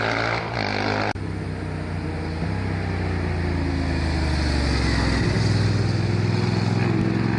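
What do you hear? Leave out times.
Motorcycle engines passing on a winding road.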